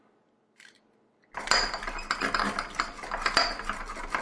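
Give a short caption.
A utensil clinks against a glass bowl in a dozen or so separate strikes as diced corn and luncheon meat are mixed. After a few faint taps from an egg being cracked, an egg is beaten in a small ceramic bowl.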